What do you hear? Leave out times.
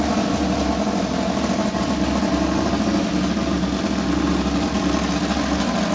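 Mercedes-Benz W196R's 2.5-litre straight-eight racing engine warming up, running at a steady fast idle.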